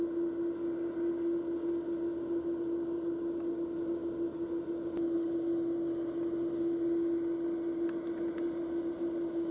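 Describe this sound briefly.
Boeing 787 Dreamliner's jet engines running at taxi power.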